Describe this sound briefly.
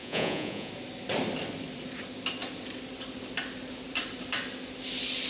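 Steel parts being handled on a welded steel frame's rails.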